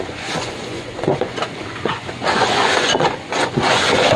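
Clear plastic blister tray and cardboard packaging being handled and slid out of a box: irregular crinkling with sharp plastic clicks and knocks, the loudest about a second in and again around three seconds in.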